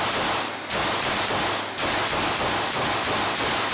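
9mm CZ 75B Omega pistol fitted with an LWD compensator fired repeatedly, several loud shots about a second apart, each ringing on in the enclosed indoor range.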